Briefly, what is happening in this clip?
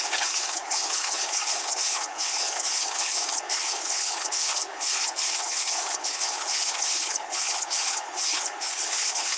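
Hart and DeWalt 20-volt brushless cordless drills running together, spade bits boring a row of 3/8-inch holes through a 2x4, the motor whine wavering as the bits cut.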